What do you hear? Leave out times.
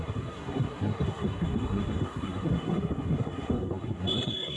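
Wind buffeting the microphone of a moving motorcycle, with its engine running underneath.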